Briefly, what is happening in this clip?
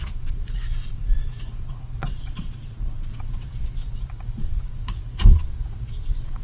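Keys jangling and clicking in a door lock as a front door is unlocked, opened and shut.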